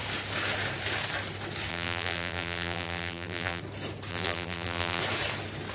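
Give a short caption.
Aluminium foil crinkling and crackling irregularly as it is folded, crimped and pressed shut by hand over a baking tray to seal it tight.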